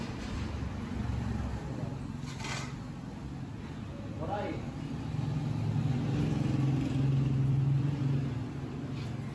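A vehicle engine running steadily, growing louder for about three seconds past the middle before easing back.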